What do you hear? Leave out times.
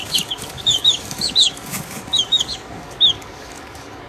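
Young chicks peeping.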